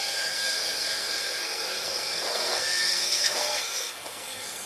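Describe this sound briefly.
Festool plunge-cut track saw ripping a straight edge along a maple slab, a steady high-pitched cutting noise.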